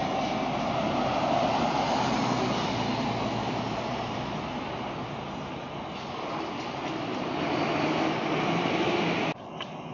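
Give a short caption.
Electric trolleybuses moving through the station loop.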